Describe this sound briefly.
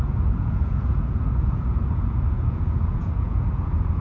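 Running noise heard inside a Tohoku Shinkansen passenger car: a steady low rumble of wheels and track with air noise, growing a little quieter later on.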